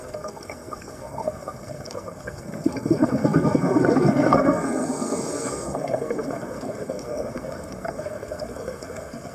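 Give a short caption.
Scuba diver breathing through a regulator underwater.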